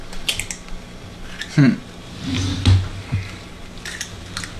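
A few scattered light clicks and knocks of kitchen handling, with a brief low murmur about one and a half seconds in and a dull knock about two and a half seconds in.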